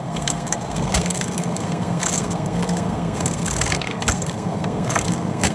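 Wire strippers working on copper switch wires close to the microphone: metallic clicks and jangling over a steady, loud noise.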